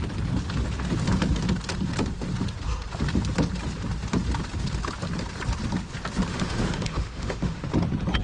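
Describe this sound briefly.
Wind on the microphone and water splashing as a wet cast net is hauled back aboard a small skiff, with a few sharp knocks early on.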